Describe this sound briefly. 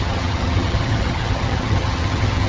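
Whitewater of a mountain river cascade rushing.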